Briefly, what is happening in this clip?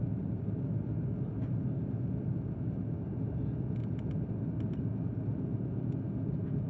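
Steady low rumble of an Airbus A330-200 heard from inside the passenger cabin: engine and airflow noise, unchanging in level.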